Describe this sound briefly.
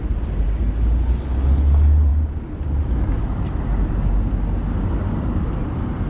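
Busy city street traffic.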